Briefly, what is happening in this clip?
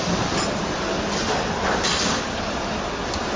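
Car assembly-line factory floor noise.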